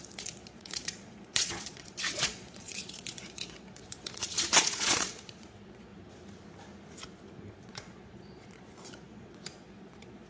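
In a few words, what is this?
card pack wrapper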